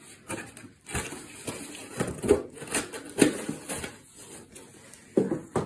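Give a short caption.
Cardboard boxes being handled and set down on a hard floor: rustling cardboard and a scattering of light knocks.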